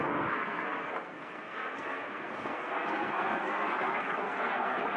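Jet noise from a close formation of Aermacchi MB-339 jet trainers with single Rolls-Royce Viper turbojets, passing overhead as a steady, dense rush. It eases off slightly about a second in, then builds again.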